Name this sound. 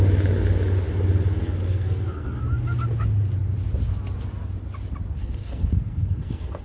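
chicken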